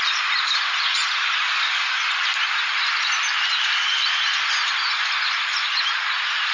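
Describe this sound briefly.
Dense chorus of many birds twittering and chirping from the riverside, a busy mass of short overlapping calls with a few clearer chirps standing out.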